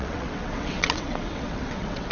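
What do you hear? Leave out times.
Computer mouse clicks and keyboard key taps, scattered singly.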